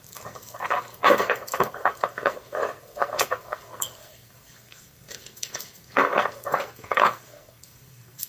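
Clear plastic bags rustling and crinkling under hands that are untangling cords, in irregular bursts with small clicks, a quiet pause in the middle.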